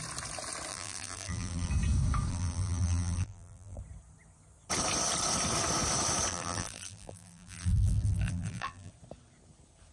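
Liquid pouring and splashing into water, then chicken pieces sizzling in hot oil in a pan for about two seconds. Then a single loud thump and a few light clicks.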